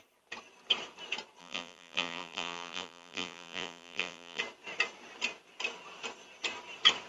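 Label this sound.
ticking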